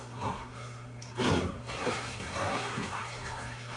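Water sloshing and splashing in an inflatable pool as a person stands up and wades through it, in a few separate splashes, the loudest about one and a half seconds in. A faint low hum runs underneath.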